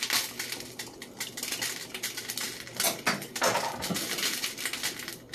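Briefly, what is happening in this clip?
Scattered clicks, taps and light clatter of kitchen utensils against a frying pan during cooking preparation.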